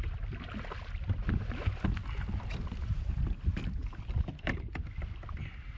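Wind buffeting a GoPro's microphone on a kayak, an uneven low rumble, with scattered sharp knocks and clicks throughout.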